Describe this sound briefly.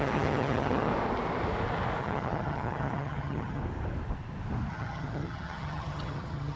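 Wind noise on the microphone of a camera moving along a street, over road traffic.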